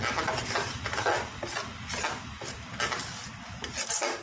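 A hand mixing a thin chilli-powder paste in a metal bowl: irregular wet swishes and light knocks against the bowl.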